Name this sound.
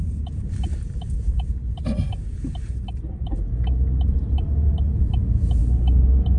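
car interior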